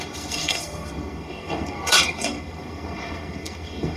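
Ice cubes dropped into a steel bowl of litchi pulp: a few faint knocks, then one sharp clink about two seconds in.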